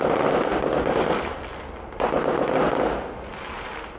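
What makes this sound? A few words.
fireworks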